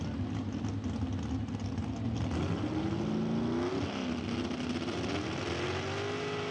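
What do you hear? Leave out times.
Pro Stock 4x4 pulling truck's big-block V8, on a single four-barrel carburetor, running at low revs.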